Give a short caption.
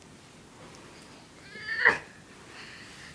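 A child breathing hard in several huffing, wheezy breaths while straining against a blanket wrapped tight around him.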